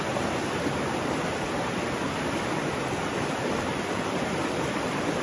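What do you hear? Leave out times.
Rocky mountain stream rushing and splashing over boulders in small cascades: a steady, unbroken rush of water.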